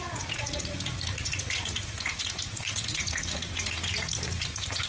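Breaded pork chops frying in oil in a wok, with a steady, dense sizzle and crackle.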